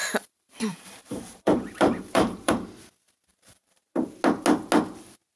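Hammer blows on a wooden frame: a quick run of about eight strikes, a pause of just over a second, then four more.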